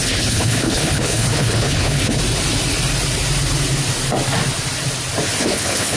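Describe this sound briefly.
Curry powder frying in hot oil in a nonstick pan.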